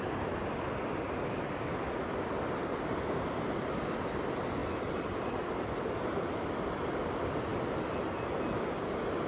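Steady rush of high, fast creek water pouring over and around a concrete low-water slab.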